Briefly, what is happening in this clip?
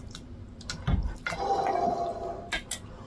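Thick egusi soup being tipped out of a stainless steel pot onto a plate of semolina fufu: a few knocks and clinks of the pot.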